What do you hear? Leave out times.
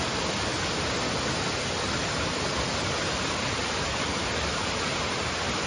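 Small creek waterfall, water cascading over rock in a steady, unchanging rush.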